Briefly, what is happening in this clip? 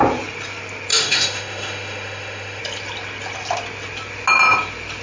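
Whisk and utensils clinking against a stainless-steel saucepan of soup: a few separate knocks and clinks.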